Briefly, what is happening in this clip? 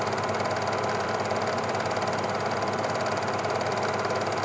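Super 8 film projector running steadily: an even mechanical whir and fast rattle of the motor and film transport.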